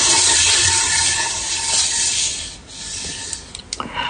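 Wooden lazy susan turning on its bearing, a steady rubbing whir that drops away about three seconds in as the turntable slows to a stop.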